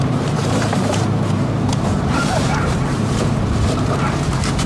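Camping gear being handled in the back of a small car: scattered light knocks and rustling over a steady low hum.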